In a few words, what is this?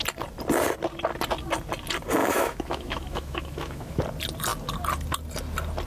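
slurping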